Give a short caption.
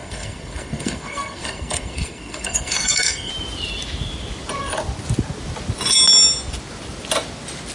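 Sharp metal clinks and knocks from a wrench and steel parts as a motorcycle's front fork and axle bolts are tightened.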